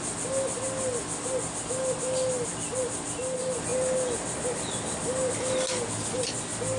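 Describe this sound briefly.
Steady chorus of crickets over the low hum of a running ceiling fan motor.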